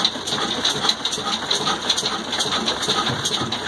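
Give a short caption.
Old Ruston Hornsby single-cylinder horizontal diesel engine running steadily under load, its flywheel and belt driving a stone atta chakki flour mill: a dense, continuous mechanical clatter.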